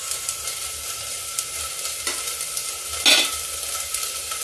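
Ginger-garlic-chilli masala paste sizzling steadily in hot mustard oil in a steel pot over a high gas flame. A sharp clack about three seconds in, with a softer knock a second before it.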